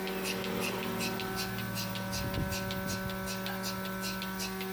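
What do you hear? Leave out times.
Mini milking machine running with its teat cups on a cow's udder: a steady hum from the vacuum pump motor under fast, regular clicking from the pulsator.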